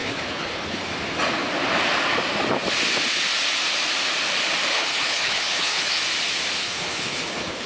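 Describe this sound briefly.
Copper Basin Railway ore hopper cars rolling past on steel wheels, a continuous grinding noise of wheels on rail with a harsh high hiss that grows louder and fades several times.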